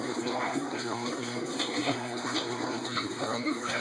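Aquarium filtration running: a steady rush of moving water with many small irregular splashes and trickles.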